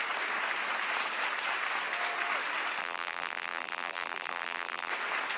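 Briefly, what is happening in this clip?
Steady, sustained applause from a large audience, with a few faint voices audible in it.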